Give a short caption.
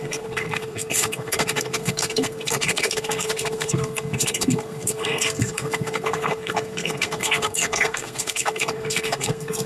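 Close-up eating sounds: wet chewing, lip-smacking and many small mouth clicks as a person eats spiced rice and fried fish by hand. A faint steady hum sits underneath.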